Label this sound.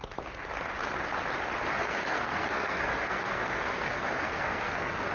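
applause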